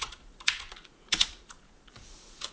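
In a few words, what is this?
keyboard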